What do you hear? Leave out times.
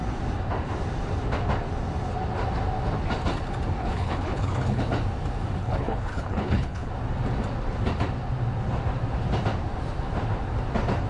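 Kintetsu 1010 series electric train running along the line, a steady rumble with scattered sharp clicks from the wheels on the track, heard from inside the front car.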